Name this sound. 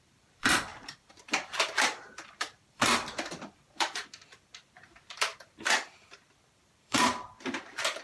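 toy blaster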